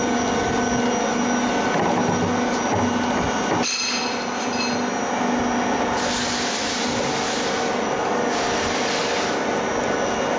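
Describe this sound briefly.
Has Makina MK-65 screw oil press running steadily while pressing nigella seeds: a constant machine hum from its motor and gearbox, with several steady tones.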